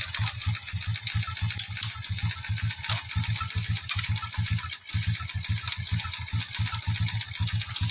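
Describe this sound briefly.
Small engine idling steadily, a rapid even putter of firing pulses.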